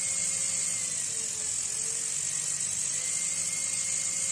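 Variable-speed angle grinder running unloaded near 3,000 rpm: a steady electric motor whine with a high hiss. Its pitch sags slightly in the middle and comes back up near the end.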